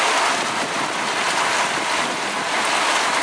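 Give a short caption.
Heavy thunderstorm downpour: a steady, loud hiss of rain falling on trees and wet ground.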